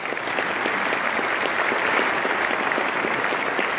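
Large audience applauding in a hall: dense, steady clapping that builds up just before and holds on evenly.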